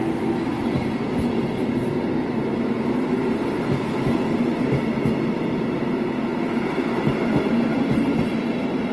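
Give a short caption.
Electric-hauled passenger train accelerating.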